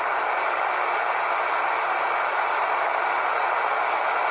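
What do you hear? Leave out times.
CB radio's speaker putting out a steady rush of static on an open channel.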